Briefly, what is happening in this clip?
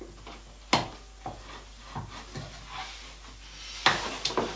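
Locking pliers clamped on a rusted nut of a floor-timber bolt, worked back and forth to undo it: irregular clicks and knocks of metal on metal and wood, with a couple of longer scraping spells.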